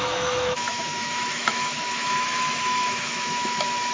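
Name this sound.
screwdriver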